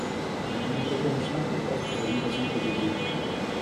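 Steady rushing background noise with faint, low talking under it.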